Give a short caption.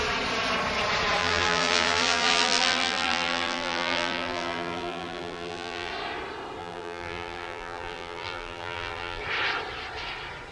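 Radio-controlled model airplane's motor whining overhead as it flies past.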